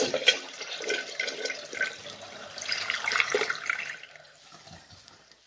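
Flush of a homemade miniature model toilet: water rushing and gurgling as it swirls down the small bowl into the drain, dying away near the end.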